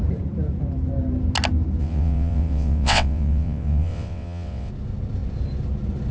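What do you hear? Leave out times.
Low, steady engine and road rumble heard inside a moving city bus.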